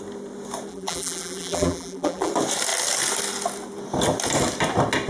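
Loose Lego pieces clattering and rattling out of a Lego truck's body onto a hardwood floor as it is tipped to dump. Scattered clicks, then a dense rattle about one and a half seconds in, then more clicks near the end.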